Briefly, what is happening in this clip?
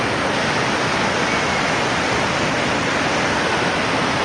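Mesa Falls on the Henrys Fork of the Snake River.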